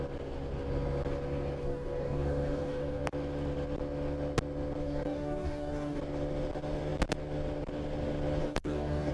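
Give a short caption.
Motorcycle engine running steadily at cruising speed, heard from on the bike with road and wind noise.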